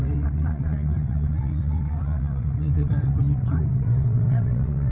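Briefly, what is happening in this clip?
Low, steady rumble of idling and creeping traffic heard from inside a vehicle, with indistinct voices talking over it throughout.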